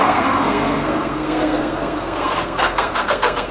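Sheet of paper being handled and rustled, with a run of short crisp crackles in the second half.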